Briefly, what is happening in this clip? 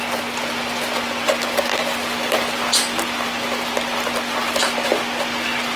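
Hands handling a leather and canvas bucket bag and its leather cord strap.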